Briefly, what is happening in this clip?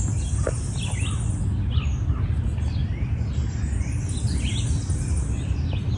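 Outdoor ambience of small songbirds chirping and singing throughout, some phrases made of quickly repeated notes, over a steady low background rumble.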